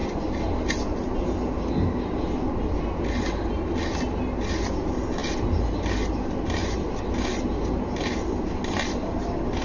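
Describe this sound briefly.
Vegetable being cut on a boti, a curved upright kitchen blade.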